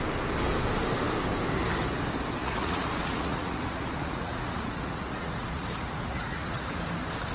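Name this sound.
wind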